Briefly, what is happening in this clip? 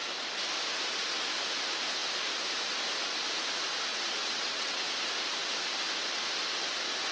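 Steady, loud rush of water pouring over a river dam, an even noise with no bird calls standing out.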